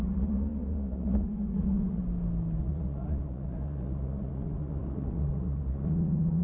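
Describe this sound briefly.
Toyota Supra A90's turbocharged 3.0-litre inline-six driven hard on track.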